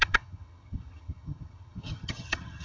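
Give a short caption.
Computer mouse clicks and keyboard keystrokes.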